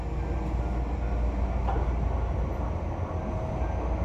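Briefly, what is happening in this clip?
Electric commuter train of the Tobu Urban Park Line running at speed, heard from inside the passenger car: a steady rumble of wheels on rail with some clickety-clack.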